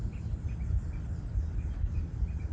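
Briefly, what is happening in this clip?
Evening outdoor ambience: a steady low rumble with scattered short bird chirps and a faint, steady chirring of insects.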